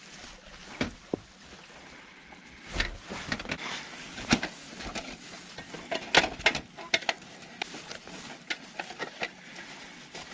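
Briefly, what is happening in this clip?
Thin aluminium camp gear being handled and set up: a folding slatted table and a hinged aluminium windbreak give irregular clanks, clicks and rattles of light metal panels.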